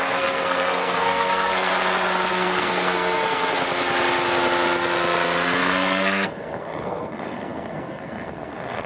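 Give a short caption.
Gyroplane engine and propeller droning as it flies past.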